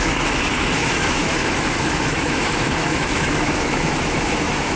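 A pot of spiced vegetables simmering on the stove, giving a low, steady hiss; the vegetables are cooked through.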